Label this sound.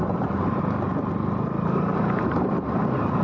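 motorcycle engine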